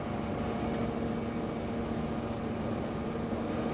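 Fire apparatus diesel engine running steadily, a constant drone with a held hum.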